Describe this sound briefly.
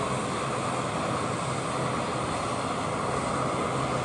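Two Pratt & Whitney PW127M turboprop engines of an ATR 72-600 airliner running steadily as it taxis, a continuous propeller drone with steady tones.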